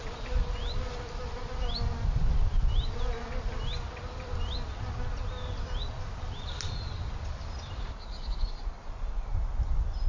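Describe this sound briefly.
A flying insect buzzing close by.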